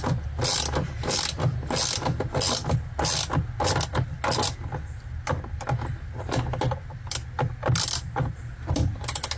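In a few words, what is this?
ratchet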